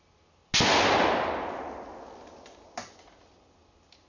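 A single shot from a 7.62x54R VEPR semi-automatic rifle about a second in, its report dying away over about two seconds. A shorter, fainter sharp crack follows about two seconds after it.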